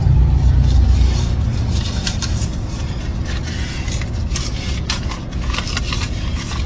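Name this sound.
vehicle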